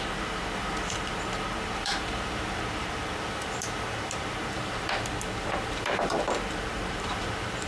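Scattered light clicks and taps from hands handling wiring-harness wires and connectors. The sharpest click comes about two seconds in, and a quick run of clicks follows past the middle, over a steady faint hiss.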